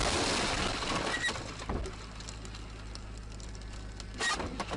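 Vehicle crash on a dash-cam microphone: a sudden, overloaded burst of crunching and cracking that goes on for several seconds, with more sharp cracks near the end.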